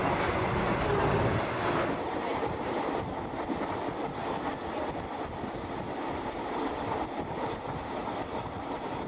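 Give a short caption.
Passenger train coaches rolling past, their wheels rumbling on the rails.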